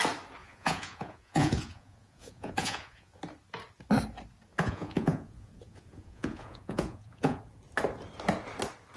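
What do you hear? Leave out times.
Young kittens play-fighting at a carpet-covered cat cube: irregular soft thumps and scuffs as paws bat and small bodies knock against it.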